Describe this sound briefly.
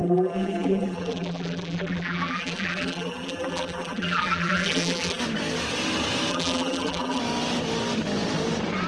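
Drift car engine revving hard, its pitch climbing and dropping again and again as the throttle is worked, with tyres screeching through the slides.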